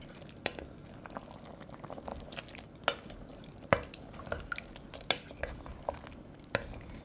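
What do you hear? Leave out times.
A wooden spoon stirring chicken pieces and chestnuts in an enamelled cast-iron pot.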